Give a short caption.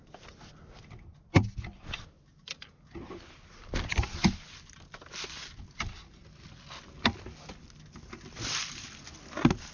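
Handling noise from a camera on a hand-held stick: irregular knocks and rustles as it is gripped and moved about.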